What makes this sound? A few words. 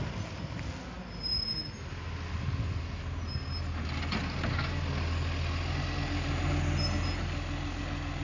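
garbage truck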